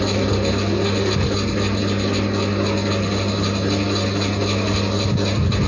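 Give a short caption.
Steady low machine hum.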